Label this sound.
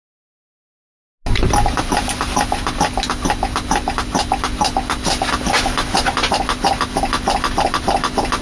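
vacuum pump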